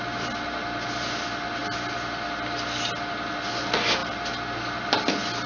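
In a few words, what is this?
hand brush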